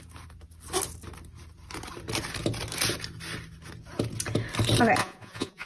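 Paper banknotes rustling and a clear plastic cash envelope crinkling as bills are handled and slipped inside, in a few short bursts.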